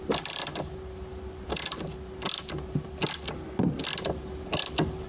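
Socket ratchet wrench clicking in short runs, about eight strokes at roughly one every three-quarters of a second, as it tightens a car battery terminal nut.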